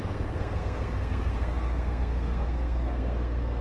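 Steady low rumble of a railway station platform, with the hum of standing trains and a faint distant voice.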